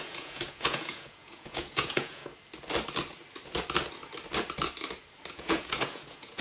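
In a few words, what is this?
loom hook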